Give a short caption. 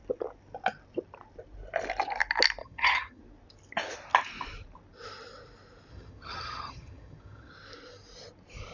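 Close-miked chewing and slurping of spicy black instant noodles.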